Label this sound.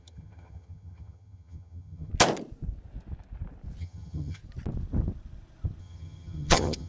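gunshots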